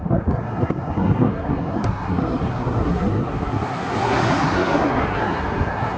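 Airbus A321-211's CFM56 jet engines running during the landing roll, a broad rushing noise that swells to a peak about three and a half to four and a half seconds in. Gusty wind rumbles on the microphone underneath.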